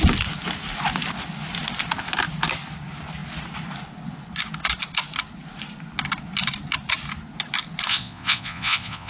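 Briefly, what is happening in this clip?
Gear being handled at the back of a car.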